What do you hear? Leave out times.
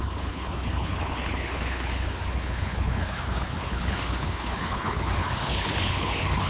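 A car passing on a street.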